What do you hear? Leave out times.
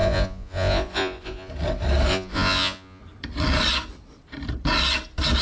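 Flat hand file scraping across the steel of an old adjustable wrench in a series of strokes.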